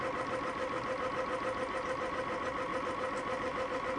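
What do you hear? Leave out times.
CNC spring coiling machine running at speed, coiling 0.2 mm wire into compression springs at about 400 a minute: a steady, fast-cycling mechanical running sound with a constant hum.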